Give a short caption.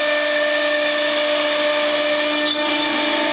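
Techno Isel CNC router spindle running with a steady whine made of several tones.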